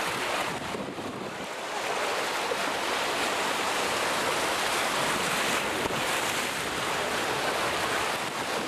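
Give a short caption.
Rushing, splashing water in a river rapids ride's concrete channel, heard from on board the raft, with wind noise on the microphone.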